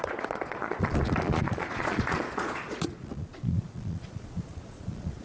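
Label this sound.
audience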